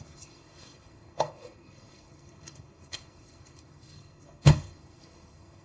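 Two sharp knocks as the parts of an electric juicer are handled and fitted, one about one and a half seconds in and a louder one about three-quarters of the way through, with a faint tick between them.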